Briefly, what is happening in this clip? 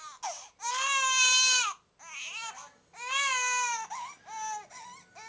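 Two-month-old baby crying.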